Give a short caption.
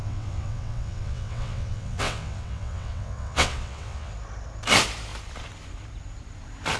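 Hand hoe chopping into soil: five short, sharp strikes at uneven intervals.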